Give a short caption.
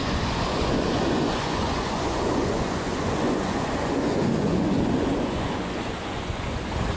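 Surf breaking and washing over shoreline rocks, with strong wind buffeting the microphone.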